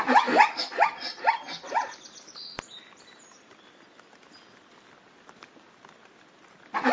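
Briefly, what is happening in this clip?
Zebra barking call.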